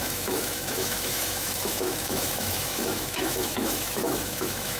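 Chopped tomato and onion sautéing in oil in a nonstick kadai: a steady sizzle while a spatula stirs and scrapes through the mixture in irregular strokes, two sharper scrapes a little after three seconds in.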